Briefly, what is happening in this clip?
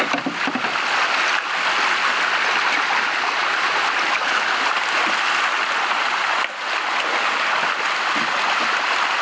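Dense, steady splashing and churning of water as a crowded shoal of milkfish thrashes in a seine net.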